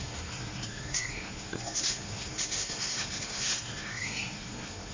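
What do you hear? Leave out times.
A dog and cat play-fighting: scuffling and rustling.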